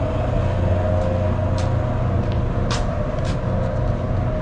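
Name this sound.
machine hum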